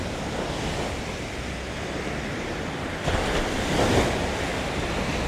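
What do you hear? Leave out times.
Ocean surf breaking on a beach.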